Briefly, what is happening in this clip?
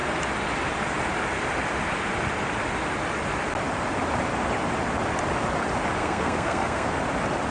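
Strong wind blowing, a steady rushing noise with no distinct events.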